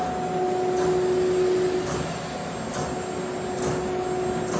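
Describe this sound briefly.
CNC router spindle running with a steady whining hum as it cuts a wooden board.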